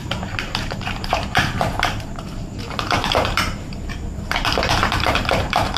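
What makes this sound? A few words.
spoon stirring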